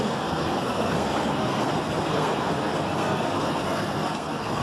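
Flash-flood torrent of muddy water rushing down a street: a steady, even rush of churning water.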